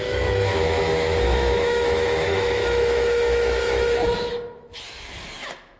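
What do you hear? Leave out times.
Makita 18-volt cordless drill boring into a painted concrete-block wall.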